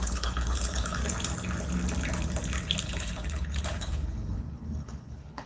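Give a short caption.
Tea poured from a stainless-steel flask into a glass mug.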